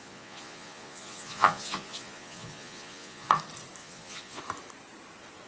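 Cleaver chopping luncheon meat on a plastic cutting board: about five sharp knocks of the blade striking the board, the two loudest about two seconds apart.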